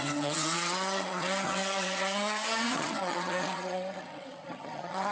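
Rally car engine under hard acceleration: the revs climb steadily for about three seconds, drop sharply at a gear change, then rise and fall in quick swings.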